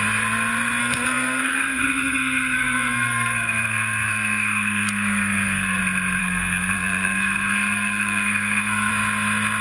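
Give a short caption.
Motorcycle engine running hard on a race track, recorded onboard.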